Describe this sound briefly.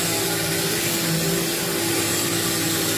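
Upright vacuum cleaner running over heavily soiled carpet, a steady motor hum under the hiss of its airflow.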